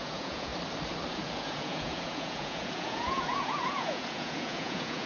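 Steady rush of running water. About three and a half seconds in, a short wavering call rises and falls briefly over it.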